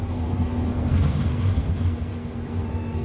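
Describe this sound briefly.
A bus driving, heard from inside the cabin: a steady low rumble of engine and road noise, with the engine note rising and changing as the bus alters speed.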